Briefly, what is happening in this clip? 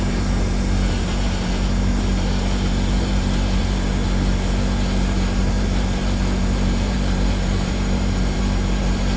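Rotary tool handpiece running steadily with a white abrasive point, grinding and polishing silver filigree.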